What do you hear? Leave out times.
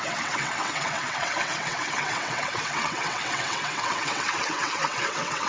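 Water pouring steadily from the concrete outlet box of a tube-well irrigation pipeline into a paddy field, with a couple of brief handling clicks.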